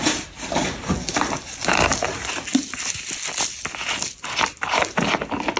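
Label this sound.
plastic gloves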